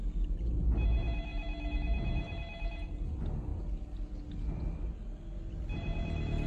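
Telephone ringing twice, each ring lasting about two seconds, over a steady low rumble.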